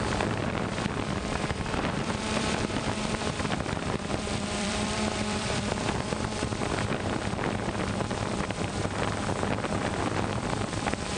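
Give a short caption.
Camera drone's electric motors and propellers humming steadily, the pitch shifting now and then as it manoeuvres, with wind rushing over the microphone.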